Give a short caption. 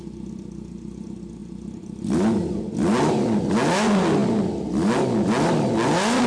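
Honda CB400 with an aftermarket full exhaust idling.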